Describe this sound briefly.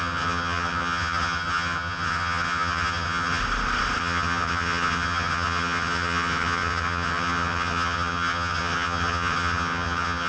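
Motorcycles riding in a group, engines running steadily under a constant rush of wind over the microphone.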